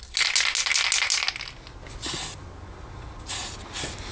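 Aerosol can of conformal coating shaken, its mixing ball rattling rapidly for about a second, followed by two short hisses of spray onto a circuit board.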